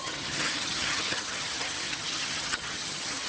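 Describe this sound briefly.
Fried noodles, pork and cabbage sizzling on a hot steel teppanyaki griddle in a steady hiss, with metal spatulas scraping and clicking against the plate now and then as the food is tossed.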